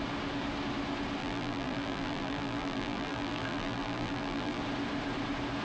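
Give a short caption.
A steady mechanical hum with one constant low tone over a soft hiss, unchanging throughout.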